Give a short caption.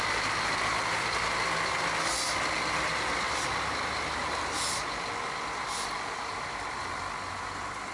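Heavy trucks' diesel engines running in a steady rumble.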